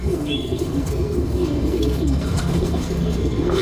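Domestic pigeons cooing low and steadily.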